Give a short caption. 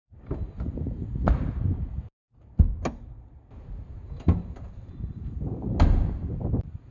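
Maruti Suzuki Alto K10 door handle clicking and the door shutting with a thud. After a cut, the floor-mounted fuel-lid release lever is pulled with sharp clicks and the fuel filler flap pops open. The sounds come as a series of separate knocks and clicks, two of them loud thuds.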